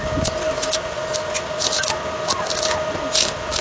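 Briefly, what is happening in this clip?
Stick (MMA) arc welding on square hollow steel, the arc crackling and spitting in irregular bursts. A steady high hum runs underneath.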